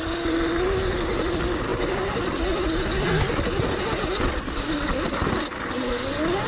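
Sur Ron Light Bee electric dirt bike's motor whining on the move, its pitch wavering and rising again near the end as the throttle opens. Under it runs a steady rush of wind and tyre noise on dirt and rock.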